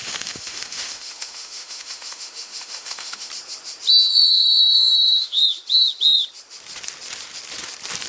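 A high whistle blown once for about a second, then three short toots in quick succession, over a steady high chirring of insects.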